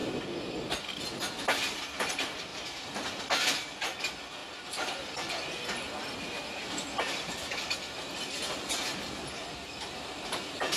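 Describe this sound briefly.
Passenger coaches of the Mehran Express running along the track, heard from an open carriage window: a steady rumble of wheels on rail, broken by sharp, irregular clacks as the wheels cross rail joints.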